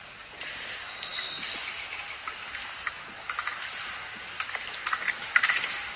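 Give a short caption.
Steady outdoor hiss from the ski slope, picked up by a phone microphone, with scattered faint clicks.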